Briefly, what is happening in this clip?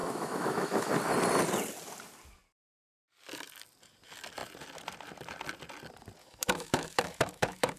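Arrma Granite RC monster truck driving on gravel: a steady high electric-motor whine over the crunch of its tyres.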